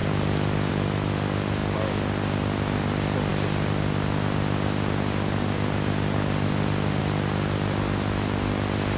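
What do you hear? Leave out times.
Steady hiss with a low electrical hum and buzz, the noise of a blank audio track on old videotape.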